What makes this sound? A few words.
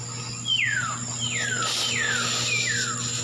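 bird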